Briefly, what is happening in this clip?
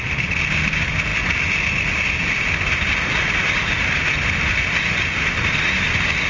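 Sport motorcycle riding at steady road speed: a constant rush of wind buffeting the microphone, with the bike's engine and tyre noise underneath.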